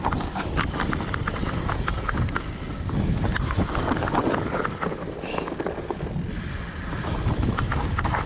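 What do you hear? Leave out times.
Specialized Turbo Levo electric mountain bike riding down a dirt forest trail: a steady rumble of the tyres over dirt and roots, with rattles and knocks from the bike over the bumps.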